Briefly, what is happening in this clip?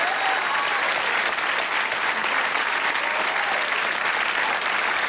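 Studio audience applauding, steady and dense.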